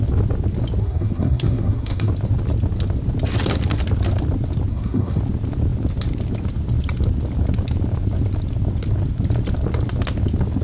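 Birch logs burning in a fireplace, crackling with frequent irregular pops and snaps over a steady low rumble, with a quick cluster of pops about three seconds in.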